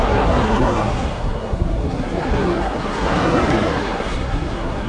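Sea waves washing onto the beach, swelling and easing, with wind rumbling on the microphone.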